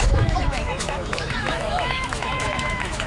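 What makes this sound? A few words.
voices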